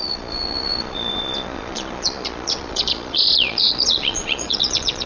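Birds singing over a steady background of ambient noise. A few long whistled notes come first, then a quick run of sharp chirps in the second half, loudest about three seconds in.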